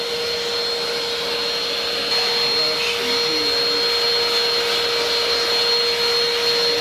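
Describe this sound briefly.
Eureka Power Speed bagless upright vacuum cleaner running steadily at full speed, its motor giving a high, even whine over a lower hum and the rush of air.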